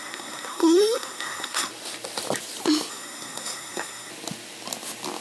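Scissors snipping at a doll's box packaging: a few separate sharp snips, the loudest about one and a half seconds in. Between them come a couple of short breathy vocal sounds from the child.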